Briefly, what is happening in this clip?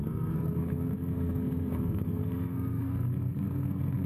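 Snowmobile engine running at speed, heard up close from the sled itself.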